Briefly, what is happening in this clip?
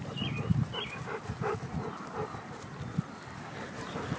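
Greater Swiss Mountain Dog puppies panting and snuffling, with many short, high chirps scattered through.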